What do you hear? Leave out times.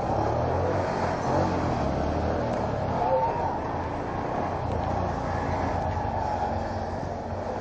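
Honda commuter motorcycle running at low speed in city traffic: a steady low engine rumble from the rider's position, mixed with the noise of the surrounding street traffic.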